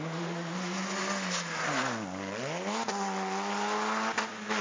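Rally car engine running hard at high revs. The pitch falls steeply about two seconds in as it comes off the throttle for a corner, then rises again as it accelerates away. A few sharp cracks sound over the engine.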